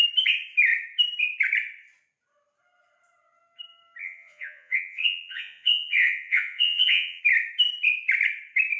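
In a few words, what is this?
bulbul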